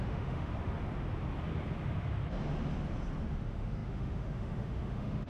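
Steady road traffic noise from a busy city street: a continuous low rumble of engines and tyres with a hiss above it.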